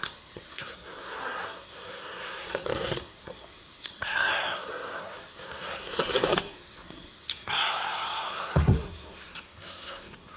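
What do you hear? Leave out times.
A man eating noodles in broth: repeated slurping and chewing.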